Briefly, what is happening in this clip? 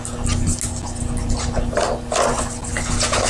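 Pages of a picture book being opened and flipped: a few faint, short papery rustles and flicks.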